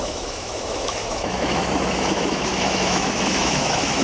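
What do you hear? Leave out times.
Wind and water rushing past a small sailboat's hull.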